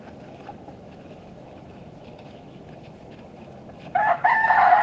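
A rooster crows once, a loud drawn-out cock-a-doodle-doo starting about four seconds in, after a few seconds of only faint background.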